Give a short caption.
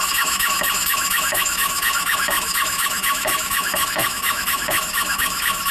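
Jeweller's saw cutting through a piece of mother of pearl.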